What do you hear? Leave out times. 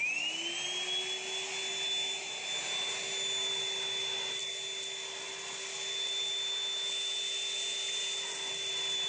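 Oreck Iron Man vacuum switched on, its motor whine rising quickly to a steady high pitch as it sucks sawdust through a 3D-printed cyclone separator into a plastic bottle.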